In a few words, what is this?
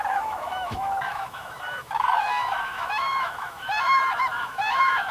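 common crane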